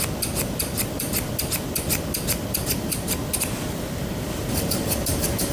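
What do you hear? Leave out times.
Grooming scissors snipping through a poodle's fur around its face.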